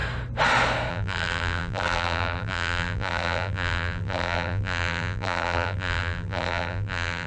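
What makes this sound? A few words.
breathing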